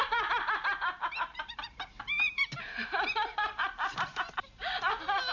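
A woman laughing in quick repeated bursts. Near the end, a monkey gives high-pitched shrieks.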